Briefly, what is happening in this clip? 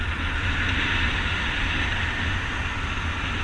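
Skate wheels rolling steadily over rough asphalt, a continuous rumbling roar.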